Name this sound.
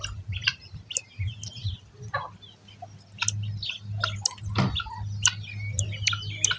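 animal calls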